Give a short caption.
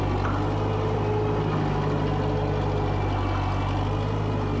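1956 Case 300 tractor engine running steadily, pulling a moldboard plow.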